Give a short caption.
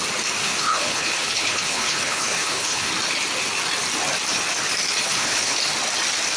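Steady rain falling, an even noise of drops that holds without letup.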